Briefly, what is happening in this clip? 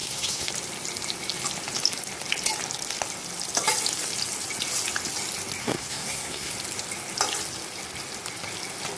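Masoor dal boras (red lentil fritters) deep-frying in hot oil in a wok: a steady sizzle with frequent small crackles and sharp pops scattered through it.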